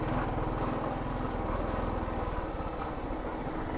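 Motorcycle engine running steadily under way, a fast, even run of firing pulses.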